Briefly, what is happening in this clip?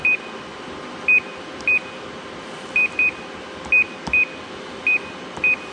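Konica Minolta AccurioPress C3070 touch-panel key beeps: about eleven short, identical high beeps at irregular intervals, each confirming a press as its parts counters are selected and cleared in service mode. A steady hum runs underneath.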